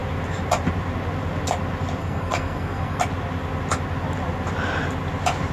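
Pink slime squeezed and poked by fingers in a bowl, trapped air popping out as sharp clicks about once every three-quarters of a second, over a low steady hum.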